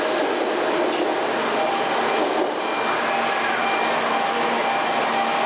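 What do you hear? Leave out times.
Shinkansen 923-series "Doctor Yellow" inspection train pulling out of the platform right beside the listener, speeding up. It makes a steady rushing of air and wheels with a faint electric motor hum.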